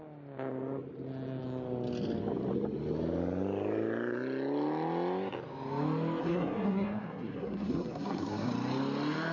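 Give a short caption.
Tuned import cars accelerating hard past one after another, their engines revving up with climbing pitch and dropping off again and again.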